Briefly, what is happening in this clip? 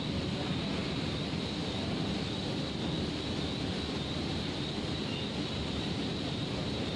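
Steady, unchanging machinery noise of a factory floor, a constant roar with a hiss on top, with no pauses or rhythm.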